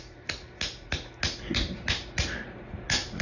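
Hunter 44-inch ceiling fan spinning with a regular ticking, about three sharp clicks a second.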